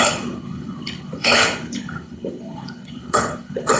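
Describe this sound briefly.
Metal fork and spoon clinking and scraping against a ceramic plate while eating: four sharp clinks.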